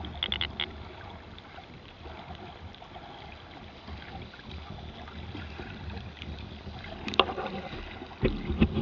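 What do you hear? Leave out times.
Muffled water noise picked up by a camera held underwater.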